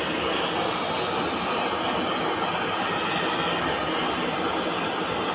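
Gas brazing torch flame burning with a steady rushing noise as it heats the copper return bends of an air-conditioner cooling coil for brazing.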